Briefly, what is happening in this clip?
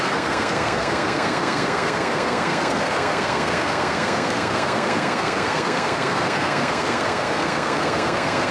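Steady rushing of water, even and unbroken.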